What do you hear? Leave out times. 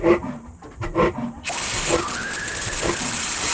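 Restored 1953 Ruston & Hornsby 9X class HR engine running slowly.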